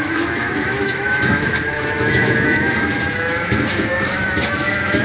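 Electric tuk-tuk's drive motor whining, its pitch rising slowly as the three-wheeler gathers speed, over a rumble of tyres on block paving and rattles from the loose cab.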